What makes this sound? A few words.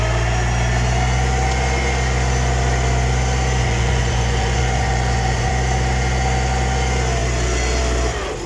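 tractor engine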